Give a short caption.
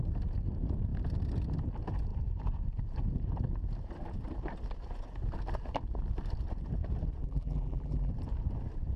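Mountain bike descending a rocky trail: the tyres crunch over stones and the bike clatters and rattles with many small knocks, under heavy wind rumble on the microphone.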